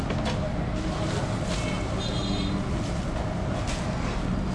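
Busy street noise: a steady rumble of traffic with faint voices in the background.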